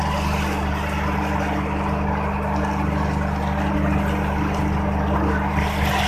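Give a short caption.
Ship's engines running with a steady low drone that holds unchanged throughout.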